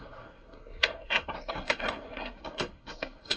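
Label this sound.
nuts and bolts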